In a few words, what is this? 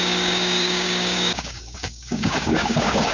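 pressure washer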